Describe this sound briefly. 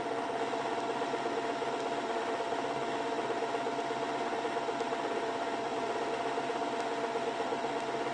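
A small motor running with an even mechanical whirring rattle that starts abruptly and holds a steady level and pitch.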